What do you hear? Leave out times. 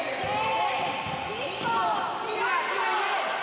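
Sounds of a basketball game in an echoing sports hall.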